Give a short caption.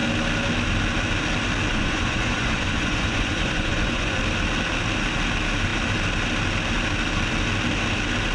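Steady drone of a Cessna 172's piston engine and propeller in flight.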